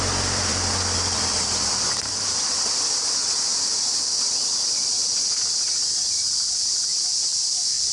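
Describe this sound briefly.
A steady high insect drone.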